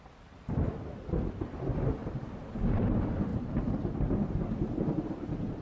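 Thunderstorm: a sudden thunder crack about half a second in, then a louder rumble of thunder from about two and a half seconds in that slowly fades, over steady rain.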